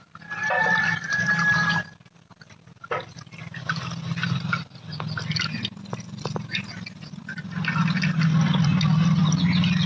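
Hot ghee poured from a ladle through a steel strainer into a steel pot, trickling and crackling faintly as it froths, with scattered small clicks.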